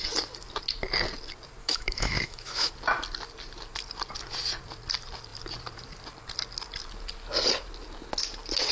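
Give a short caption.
Close-miked chewing and biting of braised beef bone marrow and the meat on the bone: a dense run of wet clicks and crunches, with a metal spoon scraping marrow out of the bone.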